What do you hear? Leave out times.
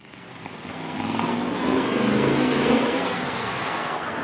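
EMD GP7 diesel locomotive approaching with its train.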